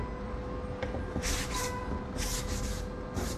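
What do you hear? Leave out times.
Hand sanding thin wooden jig pieces with a sanding block: rasping rubbing strokes in short groups.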